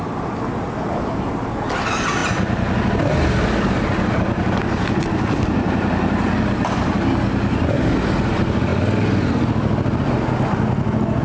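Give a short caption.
Vehicle engines and road traffic, a steady low rumble, recorded close to a motorcycle's exhaust.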